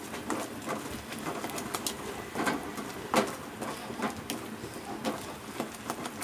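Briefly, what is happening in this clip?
Wooden spatula stirring grated coconut through thick cooking jaggery syrup in a stainless steel kadai: irregular scrapes and knocks of wood against the steel pan.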